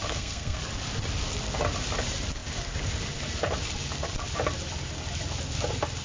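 Chicken frying and sizzling in a hot metal wok (kadhai) while a long steel ladle stirs it, the ladle scraping and knocking against the pan about once a second, over a steady low rumble.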